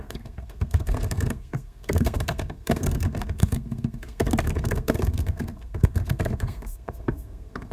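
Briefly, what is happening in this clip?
Fast typing on a computer keyboard: dense runs of key clicks, broken by a couple of short pauses.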